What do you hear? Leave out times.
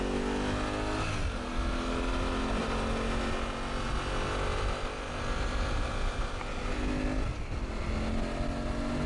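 BMW motorcycle at road speed over wind rush.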